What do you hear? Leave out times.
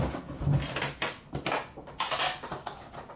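Upper Deck The Cup hockey card tin being opened by hand: irregular scrapes, rustles and clicks as the metal lid comes off and the inner box is pulled out.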